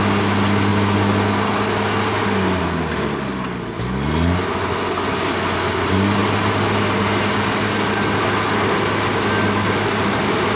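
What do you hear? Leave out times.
Kubota DC-70 Plus combine harvester working, its diesel engine running steadily under the broad noise of the machine's cutting and threshing.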